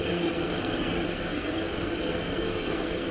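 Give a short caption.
Countertop blender motor running continuously as it blends a thick smoothie, with a tamper worked through the lid. The motor's pitch wavers up and down in a steady rhythm as the load shifts.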